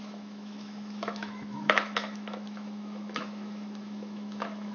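German Shepherd eating from a plastic bowl: scattered clicks and knocks of muzzle and food against the bowl, the loudest a pair about two seconds in. A steady low hum runs underneath.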